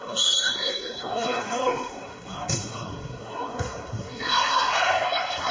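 A football being kicked on artificial turf in a large indoor hall, one sharp thud about three seconds in, with children's high-pitched voices calling out before and after it.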